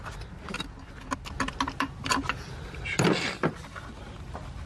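Gloved hands working at a small retaining clip in a car's engine bay, making a run of light clicks and rattles. About three seconds in there is a louder scraping rustle.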